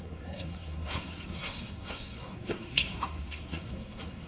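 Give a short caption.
Close-up eating sounds: a mouthful of rice and pangas fish curry being chewed, with many short wet clicks and smacks, and fingers squishing and mixing rice on the plate.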